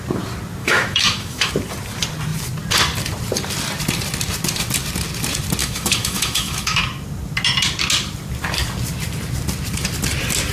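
Ratchet on a socket extension clicking in quick runs as engine main bearing cap bolts are backed out, with small metal clinks and one sharp metal click about two and a half seconds in.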